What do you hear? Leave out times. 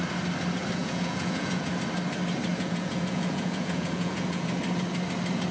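Kubota DC-108X combine harvester running steadily as it cuts rice: a constant diesel engine drone at an even pitch.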